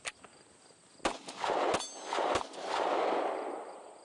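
Beretta M92 9mm pistol fired three times in quick succession, the shots about two-thirds of a second apart starting a little over a second in. Each shot leaves a ringing echo that fades out over about a second and a half. The pistol is still firing and cycling after being run through sand and dust.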